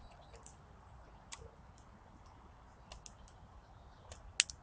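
Eurasian jay pecking at seeds on a wooden feeder board: irregular sharp clicks and taps of its beak on seeds and wood, the loudest one about three-quarters of the way through.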